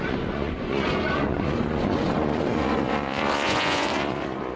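Radial engine and propeller of a Boeing Stearman biplane droning overhead in display flight. The sound swells about three seconds in, then fades away near the end.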